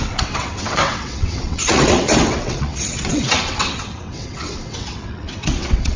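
Scattered soft taps and scuffs of pets' paws and claws moving on a hardwood floor, with a denser cluster a little over a second in.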